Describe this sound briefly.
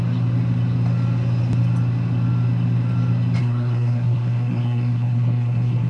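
Demolition excavator's diesel engine running steadily with a deep, unchanging drone.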